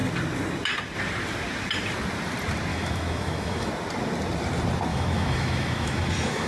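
Low, steady background rumble of a restaurant dining room, with two sharp clinks of tableware about one and two seconds in.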